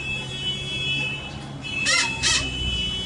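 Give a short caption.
Parrot squawking.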